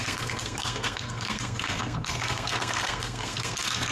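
Frozen whole-kernel corn poured from a plastic bag into a filled glass baking dish, the kernels falling as a rapid, irregular patter of small clicks.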